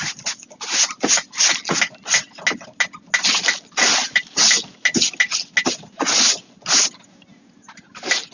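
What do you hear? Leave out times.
A stiff stick broom sweeping dry leaves and grit off the inside of a fiberglass boat hull: quick, repeated scratchy strokes with a couple of brief pauses, cleaning the hull before it is used as a mold.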